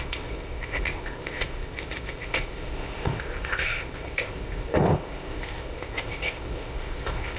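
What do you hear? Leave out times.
Kitchen knife cutting and paring a piece of orange-fleshed food held in the hand: scattered small clicks and scrapes, with a few sharper knocks.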